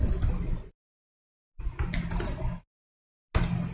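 Computer keyboard typing in three short runs of faint keystroke clicks, with dead silence between the runs.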